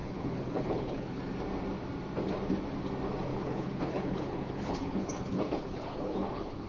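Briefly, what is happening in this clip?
Isumi 350 series diesel railcar running along the line, heard from inside the car.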